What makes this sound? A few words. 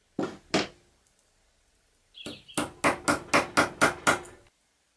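hammer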